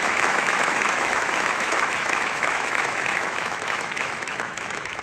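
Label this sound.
applause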